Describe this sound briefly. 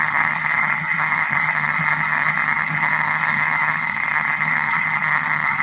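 Steady hiss of static from an ICOM IC-7100 HF transceiver's receiver in USB-D data mode, unchanged as it is switched between the 10 m, 15 m and 20 m PSK frequencies.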